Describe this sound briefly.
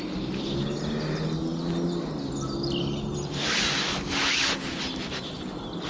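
Small birds chirping.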